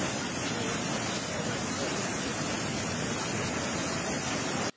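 Floodwater of a wadi in spate rushing steadily and loudly over a street, a dense, even rush with no pitch to it. It stops abruptly near the end.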